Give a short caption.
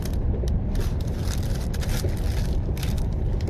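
EuroCity passenger train running at speed: a steady low rumble of the wheels on the track.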